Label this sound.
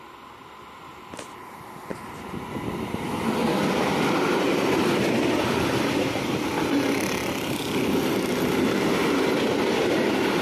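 freight train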